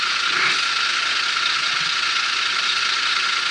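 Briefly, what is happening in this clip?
Steady mechanical buzz and rattle from an idling 125 cc scooter, carried through the action camera's mount.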